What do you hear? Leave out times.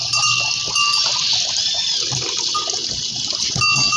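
A calf suckling at a cow's udder: irregular wet slurping and bumping sounds. A constant layer of repeated high chirping runs underneath.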